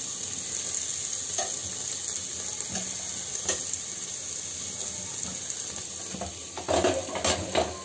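Ground onion-tomato masala sizzling steadily in oil in an open pressure cooker, with a few light clicks. From about six and a half seconds in, a run of loud metal clatters from utensils knocking against the pans.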